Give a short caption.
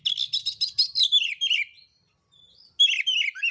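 Oriental magpie-robin singing loudly, about a dozen short phrases of rapid stuttered notes, each ending in falling whistled glides, with brief pauses between them.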